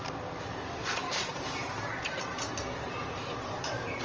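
Scattered small clicks and metallic taps of hand tools, pliers and a screwdriver, working wires and terminals on an electrical switch board, about eight in all, the loudest about one and a half seconds in, over steady background noise.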